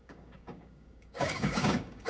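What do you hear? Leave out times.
Cordless drill/driver running in four short bursts in quick succession, driving a screw part-way into a tanning bed canopy panel. A couple of faint clicks come before it.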